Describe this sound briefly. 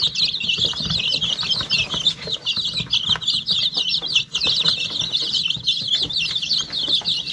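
A brood of young chicks peeping nonstop, many high, short chirps overlapping into a continuous chorus.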